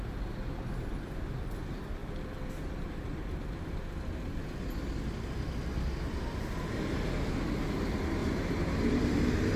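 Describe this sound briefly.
Street traffic passing on a city road: a steady rumble of vehicles.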